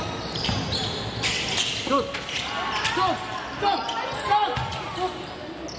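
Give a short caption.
Basketball dribbled on a hardwood gym floor during play, with players' voices and calls in the hall.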